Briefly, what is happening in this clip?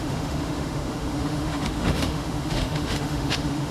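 Swarm of honeybees buzzing steadily around their wild nest as it is being cut down, with a few brief clicks and snaps on top.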